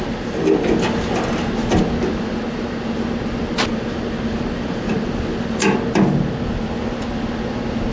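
Sharp metal clicks and taps of a hand tool on the fuel shut-off valve and sediment bowl fitting of a Ford 8N tractor, a handful of them, two close together about five and a half seconds in, over a steady hum.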